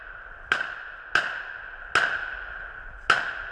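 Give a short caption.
Remington Versa Max semi-automatic 12-gauge shotgun firing.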